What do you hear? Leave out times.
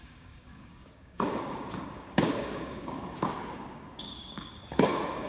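Tennis ball being struck by rackets and bouncing on a hard indoor court during a rally, about five sharp pops that echo in the large hall.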